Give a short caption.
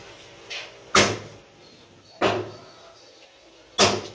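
A heavy butcher's cleaver chopping duck meat and bone on a wooden chopping block.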